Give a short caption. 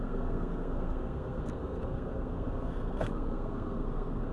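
Mercedes-Benz Citaro G C2 articulated bus standing at idle: a steady hum with several even tones and a low rumble, broken now and then by short sharp clicks.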